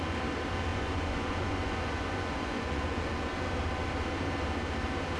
Sound effects > Other mechanisms, engines, machines
Ferryboat engine and exhaust system at cruise speed. Recorded between Calapan city and Batangas city (Philippines), in August 2025, with a Zoom H5studio (built-in XY microphones).